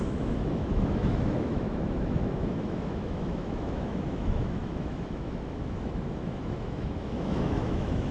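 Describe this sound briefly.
Sea waves breaking on rocks and washing up a sandy shore.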